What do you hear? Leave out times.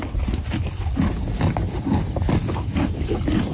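A horse grazing close by, tearing and chewing grass in faint, irregular crunches.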